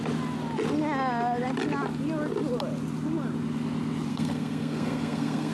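A steady, low engine drone runs throughout. A few sharp knocks and a brief wavering voice come over it about a half to one and a half seconds in.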